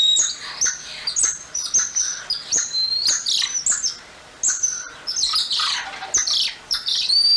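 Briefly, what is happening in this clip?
Golden lion tamarin calling.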